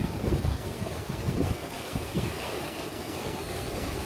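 Tropical-storm wind gusting: an unsteady buffeting rumble on the microphone over a steady rushing hiss.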